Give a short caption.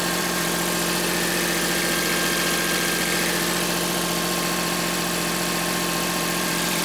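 Iseki 2160 compact tractor's diesel engine idling steadily.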